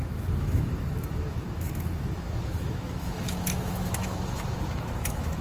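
Handling noise from a phone carried while walking: a steady low rumble with a few short sharp clicks, roughly one every couple of seconds.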